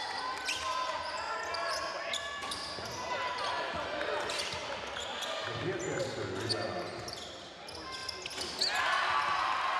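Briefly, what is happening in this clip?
Game sounds of a live basketball game in a reverberant sports hall: players' and spectators' voices calling out, with the ball bouncing on the court floor.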